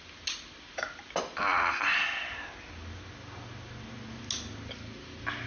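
A few sharp clicks and knocks as a drinking glass is handled and set down on a table, with a short breathy rush about one and a half seconds in. A low steady hum comes in about two and a half seconds in.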